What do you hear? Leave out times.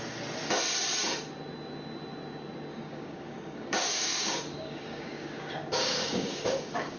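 Tormach 1100MX CNC mill changing to a big end mill. Three short hisses of compressed air come from the pneumatic tool change.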